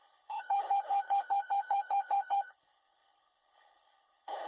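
Fire department dispatch pager sounding an alert: a string of about a dozen short, loud beeps on one pitch, about five a second, over radio hiss. The channel then sits on faint hiss until a burst of radio static near the end as the dispatch transmission keys up.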